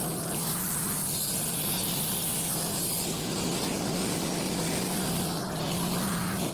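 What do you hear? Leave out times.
Wood-Mizer LT15 Go portable band sawmill with its engine running and the band blade sawing lengthwise through a pine cant.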